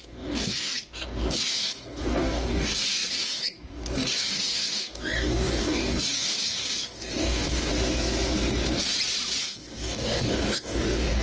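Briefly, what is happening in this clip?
Dried popcorn kernels rattling loudly in a glass jar shaken by hand.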